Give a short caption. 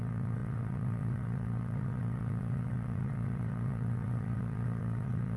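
An engine idling steadily: a constant low drone that holds one speed, with no revving.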